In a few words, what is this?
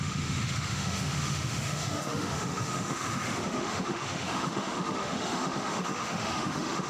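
train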